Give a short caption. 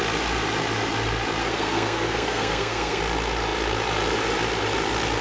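Volocopter VoloDrone electric heavy-lift drone in flight: the steady hum of its many electric rotors, with the pitch of its tones drifting slightly up and down as it manoeuvres.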